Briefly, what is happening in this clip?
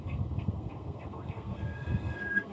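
Wind rumbling on the microphone of a bicycle-mounted camera while riding.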